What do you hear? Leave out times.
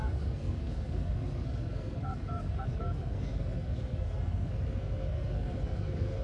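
Dialer keypad tones from a YU Yureka Plus smartphone as a phone number is tapped in.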